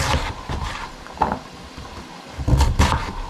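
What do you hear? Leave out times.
Kitchen knife cutting through a peeled root vegetable and knocking on a wooden chopping board, in irregular clusters of knocks, with quieter stretches of slices being handled and slid on the board in between.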